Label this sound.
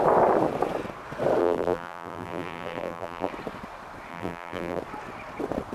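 wind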